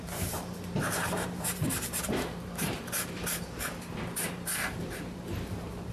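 Felt-tip marker drawing on a white surface: a quick, irregular run of scratchy strokes and short squeaks that thins out toward the end, over a faint steady hum.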